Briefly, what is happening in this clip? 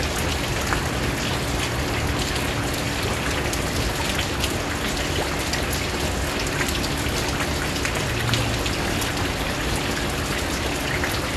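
Steady rain falling.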